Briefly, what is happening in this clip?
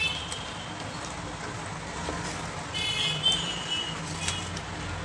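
A spatula stirring chicken curry in a metal handi pot, with a few clicks of the spatula against the pot over a low steady hum.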